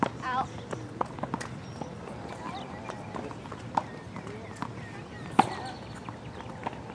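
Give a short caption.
Tennis rally on a hard court: irregular sharp pops of racquets striking the ball and the ball bouncing, with the players' footsteps.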